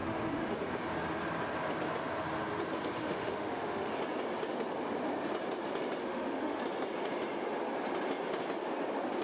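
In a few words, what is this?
passing train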